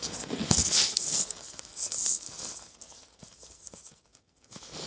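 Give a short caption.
Irregular rustling and scuffing of someone moving about and handling the phone at close range.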